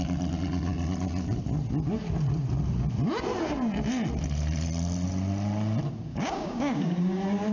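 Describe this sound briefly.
Mazda 787B's four-rotor R26B rotary engine under throttle.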